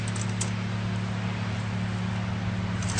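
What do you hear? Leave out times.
A steady low hum.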